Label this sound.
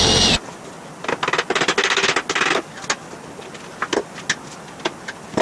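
woodworking tools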